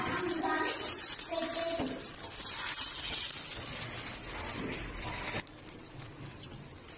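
Beaten egg omelette sizzling on a hot flat griddle (tawa), a steady hiss with faint voices in the first two seconds. The sizzle drops off sharply about five and a half seconds in.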